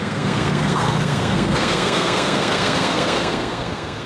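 Road traffic going past on a busy bridge: a wide rushing noise that swells and then slowly fades, with a low engine hum in the first couple of seconds.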